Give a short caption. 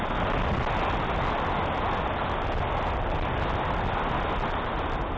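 Wind buffeting the microphone of a camera riding on a moving bicycle: a loud, steady, low rumble.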